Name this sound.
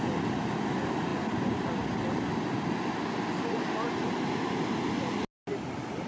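ocean waves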